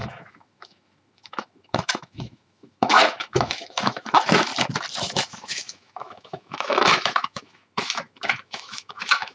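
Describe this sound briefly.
Trading card packs being torn open by hand: irregular bursts of tearing and crinkling packaging, with short pauses between.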